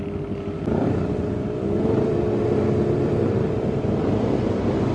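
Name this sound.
motorcycle engine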